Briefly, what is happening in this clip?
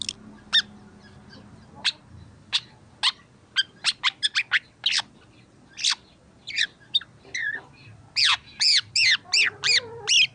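Young long-tailed shrike singing.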